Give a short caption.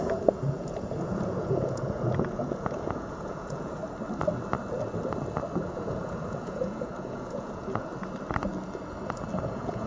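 Scuba diver breathing underwater through a regulator.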